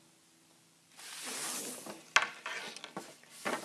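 About a second of near silence, then a rustle, then several sharp knocks and taps of a hockey stick being handled and moved about.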